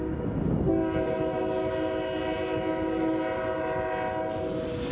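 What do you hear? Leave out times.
Freight locomotive's multi-note air horn sounds three blasts for a grade crossing, the last one the longest.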